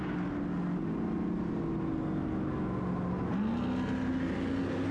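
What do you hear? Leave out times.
Stadium Super Truck's V8 racing engine running hard.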